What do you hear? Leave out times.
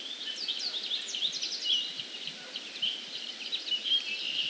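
Several songbirds singing and calling, many short chirps and trills overlapping throughout, over a faint steady background hiss.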